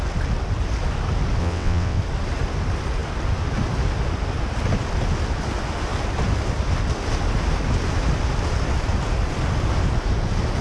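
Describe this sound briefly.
Whitewater river rapids rushing steadily around a canoe, loud and continuous, with wind buffeting the microphone.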